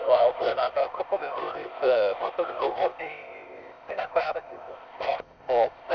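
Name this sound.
rumble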